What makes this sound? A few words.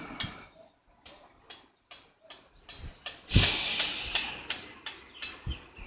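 wind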